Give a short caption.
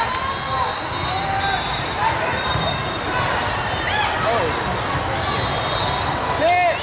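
Indoor volleyball play in a large, echoing hall: a steady din of many voices, with thuds of the ball being passed and hit, and sneaker squeaks on the sport court scattered through.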